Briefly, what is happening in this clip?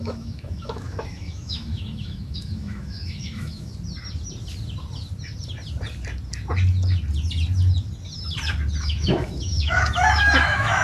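Birds calling.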